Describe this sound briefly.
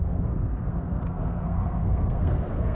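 Steady low wind rumble on the microphone.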